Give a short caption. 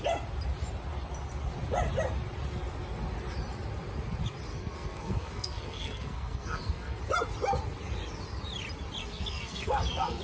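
Dogs barking and yipping now and then, in short scattered calls, over a steady low rumble.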